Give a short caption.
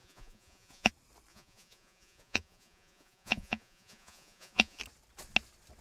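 Footsteps on a dry, leaf-littered rocky trail: irregular sharp clicks and scuffs, a few single steps early on.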